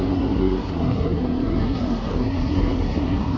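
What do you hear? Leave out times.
Yamaha YZ450FX's single-cylinder four-stroke engine being ridden, its revs rising and falling with the throttle.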